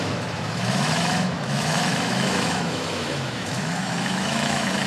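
Demolition derby truck engines revving hard and easing off, their pitch rising and falling several times over a steady wash of noise, as the trucks push against each other.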